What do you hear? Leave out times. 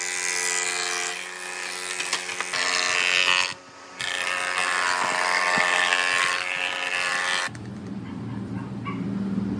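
Combination jointer-planer machine running and planing a pine board: a steady motor and cutter-head tone under loud rushing cutting noise, with a few short breaks between passes.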